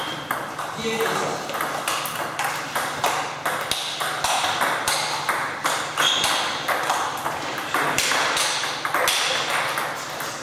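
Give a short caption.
Table tennis balls clicking off bats and tables in rallies, with hits from a neighbouring table running together into a near-continuous patter.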